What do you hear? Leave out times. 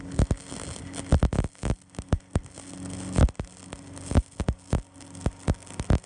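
Flux-core arc welding with a Titanium Flux 125 welder on an exhaust pipe: an irregular crackling and popping arc as built-up filler metal is melted down over the leak holes.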